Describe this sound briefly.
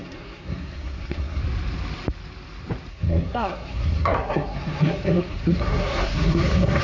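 Chicken pieces sizzling in oil and spice paste in a large aluminium pot, with a long-handled iron spatula stirring and scraping against the pot in irregular strokes.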